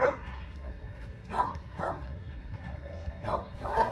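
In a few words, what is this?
dog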